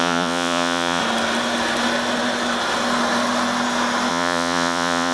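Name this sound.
blender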